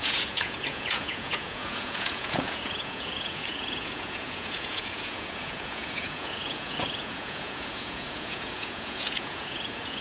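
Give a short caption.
Bamboo being knocked and split.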